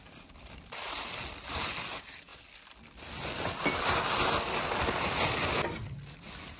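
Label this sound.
plastic bag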